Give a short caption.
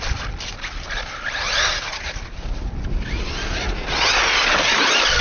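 Arrma Kraton EXB 1/8-scale electric RC truck on a 6S battery being driven, its brushless motor whining up and down in pitch as the throttle is worked.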